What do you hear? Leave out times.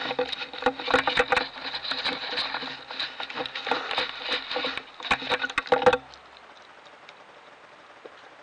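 A fallow deer's muzzle rubbing and knocking against a trail camera right at its microphone.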